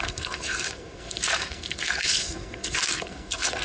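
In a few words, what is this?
water splashing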